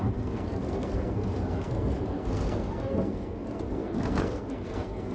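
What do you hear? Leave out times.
Moving passenger carriage of a vintage train heard from inside at an open window: a steady low rumble of wheels running on the rails.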